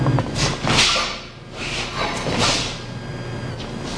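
A few sharp whooshes of butterfly swords (Wing Chun baat jaam dao) being swung and cut through the air, each lasting about half a second, about a second apart.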